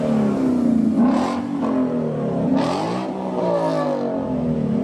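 Ford Mustang GT's 5.0-litre V8 exhaust revving as the car pulls away, the engine note climbing and falling back three times.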